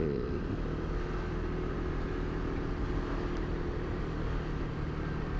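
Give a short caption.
Motor scooter engine running at low road speed, with wind rushing over the microphone.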